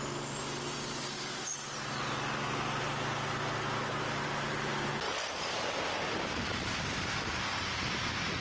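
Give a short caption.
Two sports cars running side by side at highway speed, heard from inside one of them.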